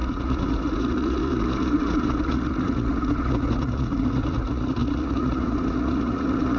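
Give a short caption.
Kart engine running hard under way, heard from on board the kart, its pitch shifting slightly as the kart slows for corners and speeds up again on a wet track.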